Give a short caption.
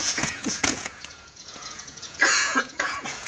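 Muay Thai sparring: gloved punches and a kick landing on a sparring partner's guard, each strike with a sharp, cough-like exhaled breath.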